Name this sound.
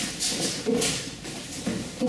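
grunting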